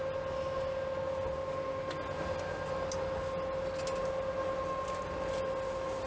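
Steady, loud hum: one constant whining tone over a low rumble, unchanging throughout.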